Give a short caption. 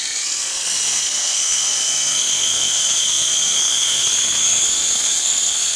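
Onboard sound of a radio-controlled off-road buggy: a loud, high-pitched motor and drivetrain whine that dips and climbs early on.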